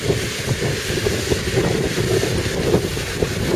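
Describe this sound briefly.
Land Rover Defender engine running as the vehicle crawls tilted along a ditch on a side slope, mixed with gusty wind buffeting the microphone.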